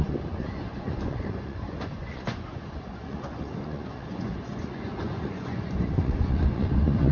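Passenger train rolling into a station: a low rumble of wheels and carriages with a couple of sharp clicks over the rail joints, growing louder near the end.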